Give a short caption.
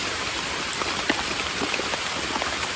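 Steady rain falling on a creek and the surrounding leaves, an even hiss, with scattered sharp taps.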